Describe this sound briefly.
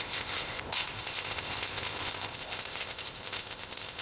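Arc welding on 6 mm steel rods.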